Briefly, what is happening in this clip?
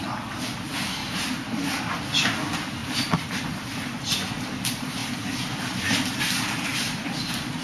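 Forearms and hands slapping and brushing against each other in quick, irregular contacts during close-range Wing Chun sparring, with shuffling feet, over a steady low hum.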